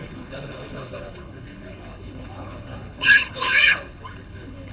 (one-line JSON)
{"title": "Shihfen Train Station, Pingxi District, New Taipei City - Firework", "date": "2012-11-13 15:44:00", "latitude": "25.04", "longitude": "121.78", "altitude": "179", "timezone": "Asia/Taipei"}